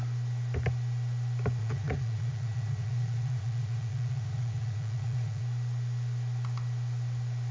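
Steady low hum with no speech, and three faint clicks in the first couple of seconds.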